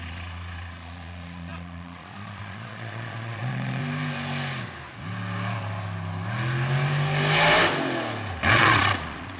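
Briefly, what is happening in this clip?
Mega mud truck engine revving hard and easing off again and again as the truck races a dirt course, its pitch climbing and falling with each throttle stab.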